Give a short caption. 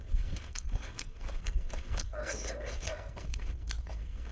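Close-miked eating sounds: crisp crunching bites into a lettuce-wrapped mouthful of food and wet chewing, full of sharp irregular clicks and lip smacks.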